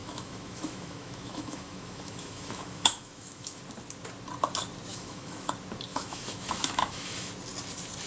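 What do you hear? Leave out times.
Thin leather covering being pried and peeled off a metal camera body with a small metal tool, against tenacious old glue: irregular scratching and scraping.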